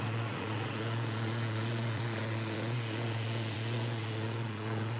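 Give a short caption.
Ford 7810 tractor's diesel engine running flat out at steady high revs under full load as it drags a weight-transfer pulling sled.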